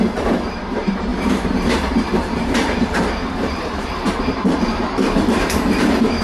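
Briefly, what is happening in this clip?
HO-scale model train running along the track: an irregular clicking rattle of wheels over the rails over a steady low hum.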